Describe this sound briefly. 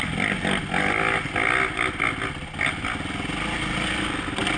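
Dirt bike engine running under load as it is ridden over a rough forest trail, the revs rising and falling, with clattering knocks as the bike jolts over bumps.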